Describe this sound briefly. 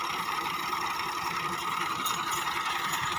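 Millat Massey Ferguson 260 tractor's three-cylinder diesel engine idling steadily, with no revving.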